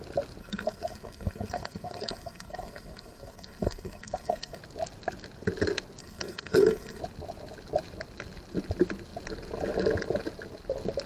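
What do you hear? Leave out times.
Underwater sound picked up by a diving camera: faint water movement and scattered small ticks.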